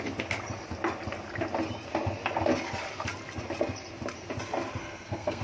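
Spoon stirring a simmering chicken and tomato stew in an aluminium pot: a run of small, irregular clicks and wet plops.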